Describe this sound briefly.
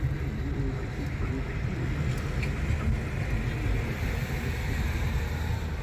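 Steady low rumble of engine and tyre noise inside the cabin of a car driving along a road.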